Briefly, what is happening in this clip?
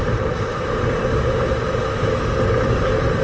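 Steady drone of a vehicle driving, engine hum and road noise heard from on board.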